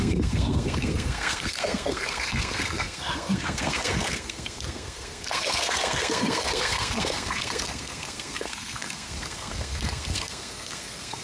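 Water splashing and sloshing in irregular bursts, with trickling, as from hands and arms working in shallow water; busiest at the start and again midway.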